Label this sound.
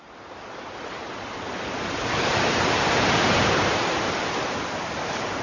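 noise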